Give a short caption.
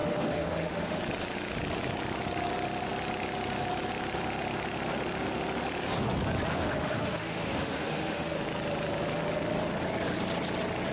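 Racing rental kart's engine running hard, heard onboard, its pitch falling and rising as it slows for corners and accelerates again, over a steady rush of wind and road noise.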